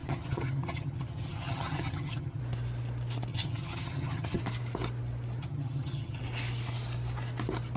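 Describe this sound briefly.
Stack of paper sticker sheets handled and flipped through one after another: repeated short paper swishes and rustles with a few light taps, over a steady low hum.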